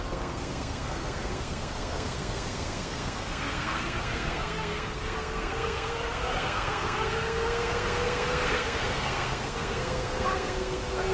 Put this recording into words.
Gold Cup 2020 ... sidecars practice ... Memorial Out ... dpa 4060s to Zoom H5 clipped to bag ...